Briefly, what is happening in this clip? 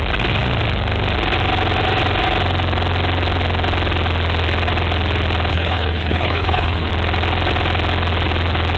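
Single-cylinder ATV engine idling steadily, close to the microphone.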